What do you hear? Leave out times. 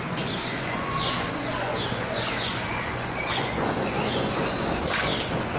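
Small birds chirping over and over.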